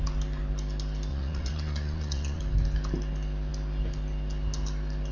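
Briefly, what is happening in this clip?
Computer keyboard being typed on: an irregular run of quick key clicks over a steady low hum.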